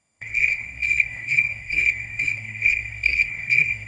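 Cricket chirping, an even run of short chirps about two a second over a low steady hum, starting half a second in after dead silence.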